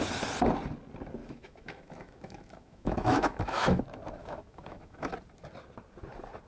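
Cardboard box and clear plastic display tray being handled: a sliding scrape ending in a sharp knock about half a second in, two louder rustling scrapes a little later, then light ticks and taps.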